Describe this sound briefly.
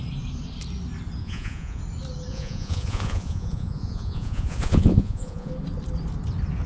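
White-winged doves at a ground feeder.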